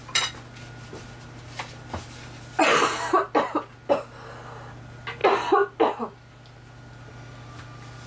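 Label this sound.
cough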